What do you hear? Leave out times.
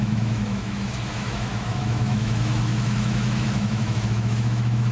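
SUV engine heard from inside the cabin while driving slowly through town, with tyre hiss from the wet road.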